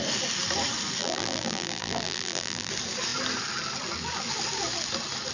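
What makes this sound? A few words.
frying food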